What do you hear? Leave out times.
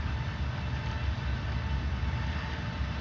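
Steady low mechanical hum and rumble, with a faint steady whine above it, from an enclosed six-axis motion-simulator cabin on a hexapod platform with its actuators and ducting.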